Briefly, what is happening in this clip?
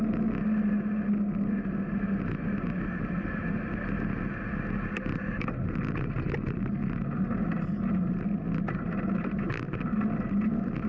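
Bicycle riding noise picked up by a bike-mounted camera: a steady droning hum that sinks a little in pitch as the bike slows, over a rushing road noise, with scattered short knocks.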